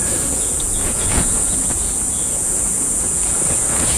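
Steady high-pitched buzzing of insects in the grass, with a faint rustle about one and a half seconds in.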